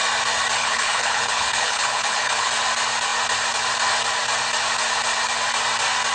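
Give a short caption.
P-SB7 spirit box scanning through radio frequencies: a steady hiss of static, with a faint low hum under it.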